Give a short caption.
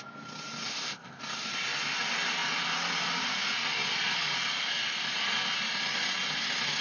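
A turning gouge cutting the outside of a large monkey puzzle tree blank spinning on a wood lathe: a steady rushing hiss of wood being shaved off. The hiss breaks off briefly several times as the tool is lifted.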